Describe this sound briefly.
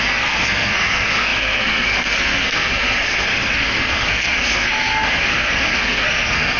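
Steady hissing background noise, such as a fan or cooler, with a few faint ticks.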